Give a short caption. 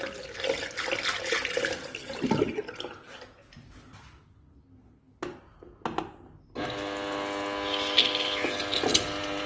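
Chrome twist-handle basin tap running into a ceramic sink.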